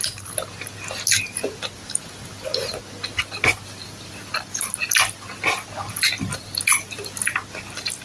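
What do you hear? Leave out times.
Close-up chewing and biting mouth sounds of a person eating by hand.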